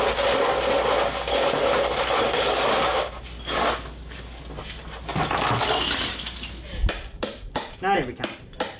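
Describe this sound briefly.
Ceramic floor tiles being pried up and broken out by hand with a hand tool. Long stretches of scraping and crunching tile.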